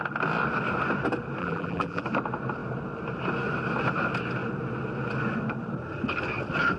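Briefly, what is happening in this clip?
Small open boat at sea: steady wind and boat noise on the microphone, broken by irregular knocks and scrapes on the hull and deck as a shark is hauled aboard.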